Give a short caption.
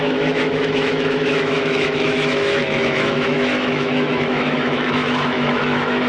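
Supercharged drag boat engines running at steady revs, a deep stacked engine note that holds pitch with only small shifts.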